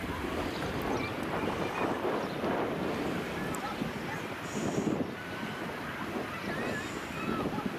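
Wind buffeting the microphone in uneven gusts over a steady wash of distant surf, with faint far-off voices.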